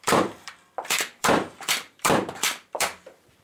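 Plastic mechanism of a Nerf Alpha Strike foam-dart blaster being worked, making a quick series of about eight sharp clacks over three seconds.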